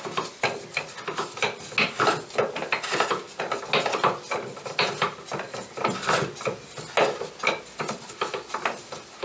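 Home-made hand-cranked rise-and-fall mechanism on a Startrite Bantam pillar drill being wound by hand, a jack raising and lowering the drill's head. It gives irregular clicks, knocks and rubbing, a few a second, as the crank turns.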